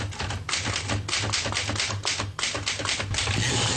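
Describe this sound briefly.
Typewriter typing fast and without stopping, a dense run of rapid key strikes.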